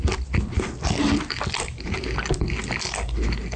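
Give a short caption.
Close-miked eating of sweet bread.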